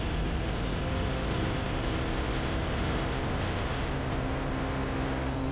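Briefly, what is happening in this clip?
A vehicle driving along a road: engine running under steady road noise.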